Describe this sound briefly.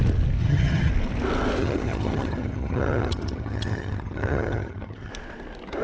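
Wind buffeting the camera microphone on a mountain bike ridden along a dirt trail, with scattered clicks and rattles from the bike.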